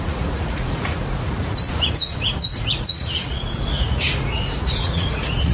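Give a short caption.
Cinereous tit (gelatik batu) singing.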